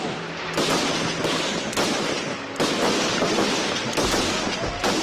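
Several Howa Type 64 battle rifles firing 7.62×51mm reduced-load rounds in single shots on an open range, overlapping reports coming irregularly about every half second to a second, each with a long echoing tail.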